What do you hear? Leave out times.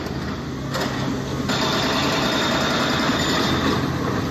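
SANY SY225 crawler excavator's diesel engine running steadily under hydraulic load as it digs and swings a bucket of broken quarry rock, with rocks knocking and scraping against the bucket and dropping into the steel bed of a dump truck.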